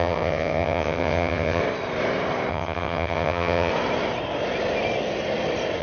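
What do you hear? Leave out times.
Radio-controlled construction models, a wheel loader and a tractor, run steadily while working a pile of soil.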